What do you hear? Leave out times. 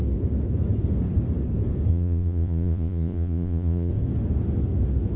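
Airliner cabin noise during takeoff and initial climb: the jet engines at takeoff thrust and the rush of the airframe make a loud, steady low rumble.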